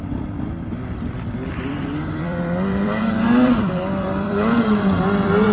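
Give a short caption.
Snowmobile engine running under changing throttle, its pitch rising and falling several times as the sled approaches.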